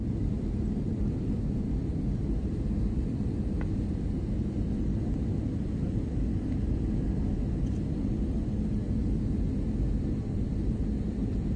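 Steady, loud low drone of a jet airliner's cabin in cruise flight: turbofan engines and rushing air heard from a window seat.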